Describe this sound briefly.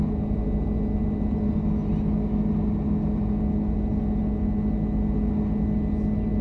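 Airbus A310-300 jet engines heard inside the cabin from a window seat: a steady drone with a strong low hum and a faint high whine.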